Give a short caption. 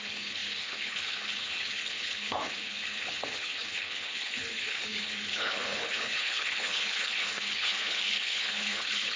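Chopped mixed vegetables frying in hot oil in a pan with egg and onions.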